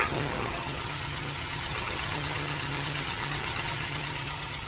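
An engine idling steadily, a low hum with a fast, even ticking over it, starting abruptly.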